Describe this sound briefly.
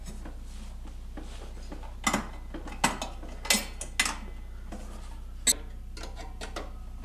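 Scattered metallic clinks and clacks of steel exhaust springs being stretched and hooked onto a snowmobile's exhaust joint with a spring puller.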